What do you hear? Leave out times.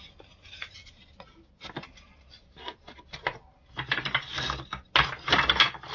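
Wooden beehive frame bars being fitted into a frame-assembly jig: scattered light clicks and knocks of wood on wood, with two longer stretches of wood rubbing and sliding as pieces are pushed into their notches, the later one the loudest.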